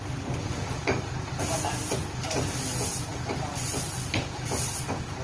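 Truck engine running steadily while the mounted crane stands by, with two sharp clinks of the lifting chains, about a second in and again near four and a half seconds, and several short bursts of high hiss.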